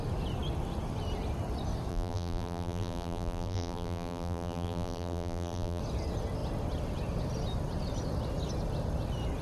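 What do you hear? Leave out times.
Many songbirds chirping and calling at once, red-winged blackbirds among them, over a steady low rumble of background noise.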